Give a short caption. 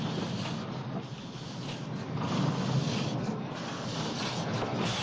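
Steam locomotive hauling a train past.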